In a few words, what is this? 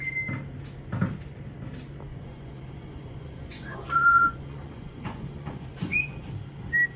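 lorikeet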